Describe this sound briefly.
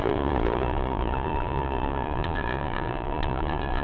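A car driving over a cracked, broken asphalt road, heard from inside the cabin. Tyres and engine make a steady rumble.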